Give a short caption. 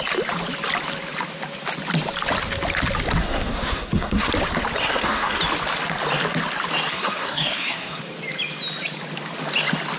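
Kayak running down a creek riffle: rushing water and splashing around the hull.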